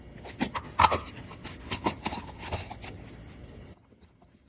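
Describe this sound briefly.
Sharp plastic clicks and knocks as the Soap Daddy dispenser's plastic top is fitted and pressed onto the filled soap bottle.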